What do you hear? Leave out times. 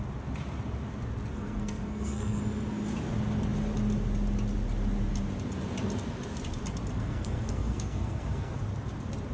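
Steady low rumble of street noise.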